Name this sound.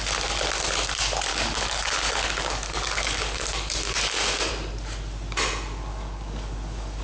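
snack wrapper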